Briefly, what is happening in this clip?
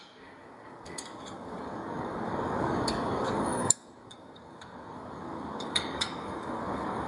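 Metal-on-metal clanks and clicks from a long wrench worked on the 17 mm caliper bracket bolts of a Subaru Outback front brake.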